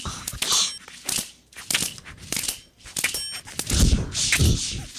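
Sharp percussive hits and clanging, some leaving a brief high metallic ring, with a cluster of heavy low thuds about four seconds in.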